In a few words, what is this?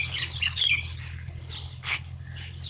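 birds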